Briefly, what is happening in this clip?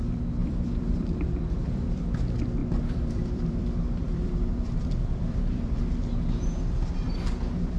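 Low, steady drone of a large overnight car ferry's engines and onboard machinery, heard inside its passenger deck. A few hum tones hold steady over the rumble.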